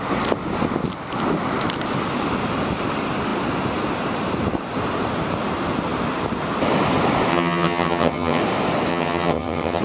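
Wind buffeting the microphone over the steady wash of sea surf, gusting unevenly.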